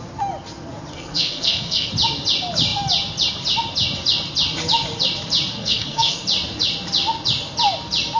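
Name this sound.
animal call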